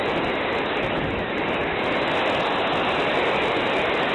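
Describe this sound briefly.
Steady rush of airflow over the onboard camera of a Valenta Dragon RC model glider in flight.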